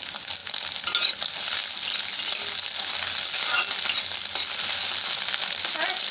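Scrambled egg sizzling steadily in hot oil in a kadai, while a metal spatula stirs it and scrapes against the pan with scattered clicks.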